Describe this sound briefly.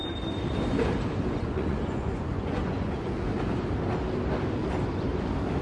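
Loaded freight train rolling past with a steady rumble of wheels on rail.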